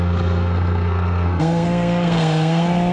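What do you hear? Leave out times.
Echo PAS-266 two-stroke power head running at high throttle, spinning the Pro Paddle power broom through loose driveway gravel.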